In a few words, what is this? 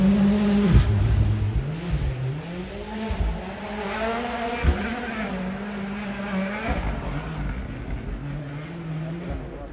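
rally car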